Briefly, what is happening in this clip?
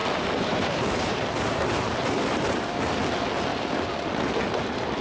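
Aerial fireworks display going off in quick succession: a dense, unbroken run of bangs and crackling bursts.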